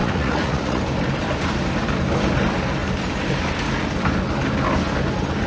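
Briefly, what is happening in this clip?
Engine-driven concrete mixer running, its engine droning steadily while the turning drum churns the mix, with scattered knocks and clatters from inside the drum.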